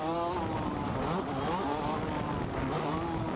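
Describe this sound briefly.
TM MX 125 two-stroke motocross engine at race pace, its pitch climbing and dropping several times as the rider works the throttle and gears, over a steady rush of wind noise.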